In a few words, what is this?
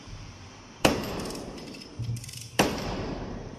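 mallet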